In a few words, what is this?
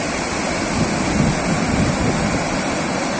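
river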